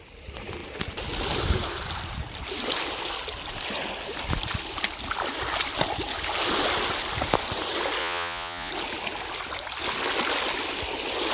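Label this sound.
water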